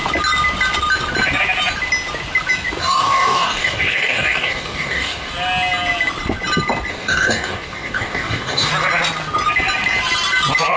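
Hair sheep bleating: several separate bleats with a quavering pitch, the loudest one near the end.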